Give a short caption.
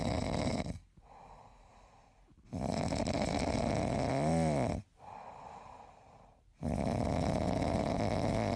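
A sleeping cat snoring.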